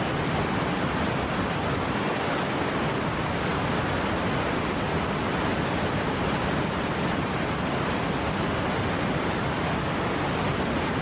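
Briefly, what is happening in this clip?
Steady rush of a cascading waterfall, white water pouring over rock.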